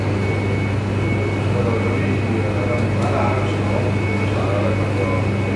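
Steady low hum of kitchen machinery, with a thin high whine that cuts in and out every second or so. Faint voices talk in the background partway through.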